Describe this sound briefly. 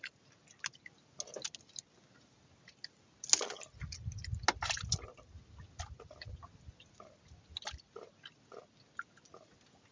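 A handline fisherman handling his line and hooks in a wooden outrigger boat: scattered small clicks, knocks and rustles, with light water splashes. A few low rumbles come and go.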